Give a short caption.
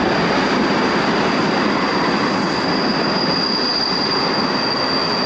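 Diesel-hauled passenger train passing at speed: a loud rumble of engine and rolling wheels.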